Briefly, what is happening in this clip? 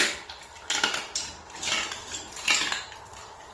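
Rottweiler chewing raw bone-in chicken pieces: irregular wet crunches and clicks of jaws and bone.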